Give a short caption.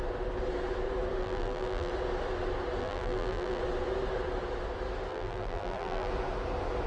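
Steady drone of a large ferry under way, the ship's engines humming over a rumble of wind and water. The hum shifts slightly a few times.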